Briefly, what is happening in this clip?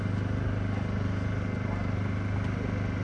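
A steady low mechanical hum, even and unchanging, with faint voices in the background.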